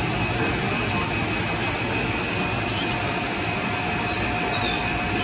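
A steady engine-like drone with a low hum and a faint steady whine running through it.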